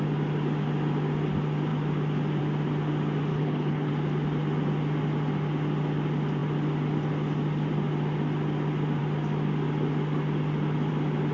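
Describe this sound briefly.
Aquarium air pump humming steadily at one low pitch, with air bubbling up through the tank's sponge filter and air tubes.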